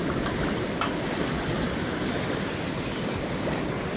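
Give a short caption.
Steady rush of ocean surf and wind, with a few faint clicks.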